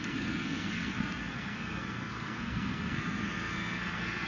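Steady outdoor background rumble with a fainter hiss above it, unbroken and without distinct events.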